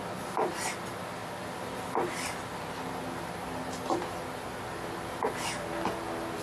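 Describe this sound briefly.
Kitchen knife slicing cherry tomatoes on a cutting board.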